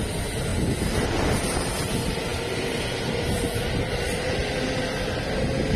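JR West 225 series and 223 series electric multiple unit pulling out and running past at low speed: a steady rumble of the wheels on the rails, with a faint steady tone over it.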